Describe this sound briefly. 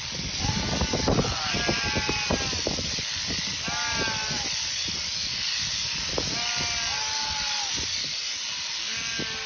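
Sheep bleating over and over, about eight separate calls, over the steady high buzz of an electric sheep-shearing handpiece cutting through the fleece.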